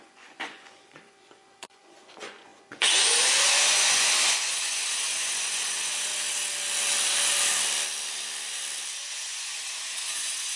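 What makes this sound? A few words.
power tools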